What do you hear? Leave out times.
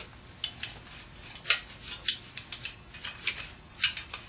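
Irregular light metallic clicks and clinks from the cast end bell and rotor shaft of a Franklin electric motor being handled and fitted together during reassembly.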